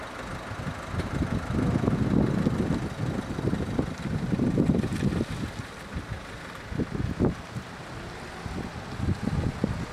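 Small hatchback car pulling away from the kerb and driving off, its engine low and faint under gusts of wind buffeting the microphone.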